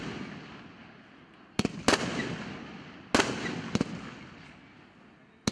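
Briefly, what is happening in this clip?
100-shot, 1.5-inch fireworks cake (Russkiy Feyerverk P8631 'Siyanie Severa') firing its aerial shells.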